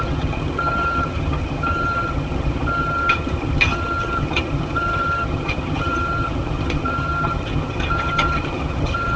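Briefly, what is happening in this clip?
Cat 308CR excavator's diesel engine running, heard from inside the cab.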